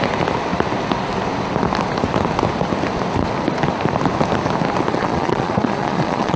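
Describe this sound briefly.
Heavy rain pouring onto wet pavement, thick with sharp close raindrop hits.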